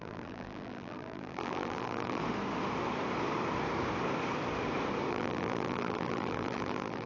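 Swollen, muddy river in flood rushing past: a steady noise of fast-flowing water. About one and a half seconds in it gets louder, with waves breaking against the near bank.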